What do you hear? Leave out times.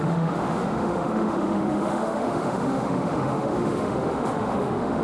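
Steady outdoor rumble and rush from a field recording, with no single clear source.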